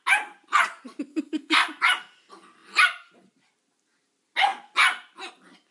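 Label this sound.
dog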